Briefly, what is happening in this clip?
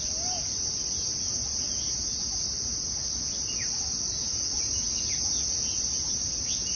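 Steady, high-pitched drone of insects.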